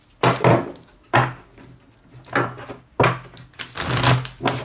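Deck of tarot cards being shuffled and handled by hand: a string of sharp, irregularly spaced slaps, busiest about four seconds in.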